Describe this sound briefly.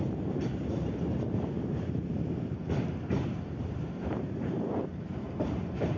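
Tatra T3SU tram running along its track, heard from inside the car: a steady rumble of steel wheels on rail, with irregular clacks and knocks over rail joints.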